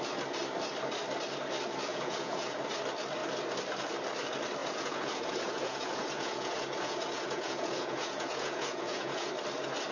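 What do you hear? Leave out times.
Homemade sawdust pellet mill running, pressing sawdust into pellets: a steady, loud mechanical whirring with a fine, fast clatter.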